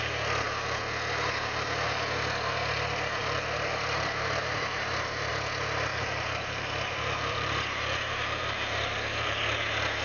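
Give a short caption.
John Deere 5050D tractor's three-cylinder diesel engine running steadily under load while it pulls a rotary tiller through the soil.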